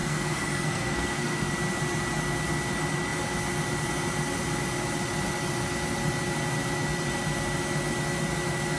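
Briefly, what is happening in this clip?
Industrial machinery running steadily: a constant noisy hum with a steady high whine.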